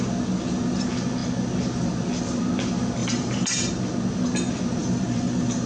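Metal fork picking through salad on a plate, with faint taps and one sharp clink of the fork against the plate a little past halfway. A steady low hum runs underneath.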